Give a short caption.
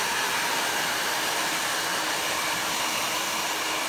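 Hand-held hair dryer blowing steadily while hair set with sea salt spray is blow-dried for volume and texture.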